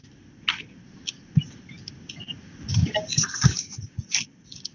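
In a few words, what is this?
clicks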